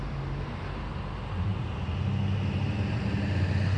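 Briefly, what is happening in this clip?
Road traffic with cars and pickup trucks driving past.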